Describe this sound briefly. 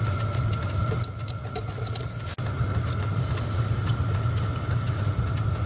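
Light clicks and taps of brass and copper tank panels and a flux brush being handled on a wooden workbench, over a steady workshop hum with a faint high whine.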